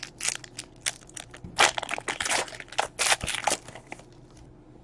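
Wrapper of a trading-card pack crinkling and crackling as it is handled and pulled open by hand. The crackles come in a rapid, irregular run for about four seconds, then stop.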